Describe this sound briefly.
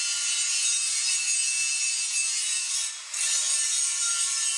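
Angle grinder's abrasive disc grinding along a steel weld seam.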